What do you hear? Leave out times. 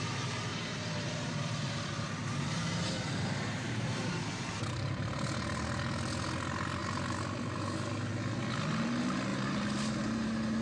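Big diesel engines of heavy earthmoving machines (scrapers and an articulated hauler carrying clay fill) running under load. Their pitch dips and rises as they change speed.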